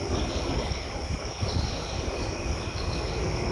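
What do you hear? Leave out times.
Insects, likely crickets, trilling steadily in a high thin tone, with faint short chirps above an uneven low rumble.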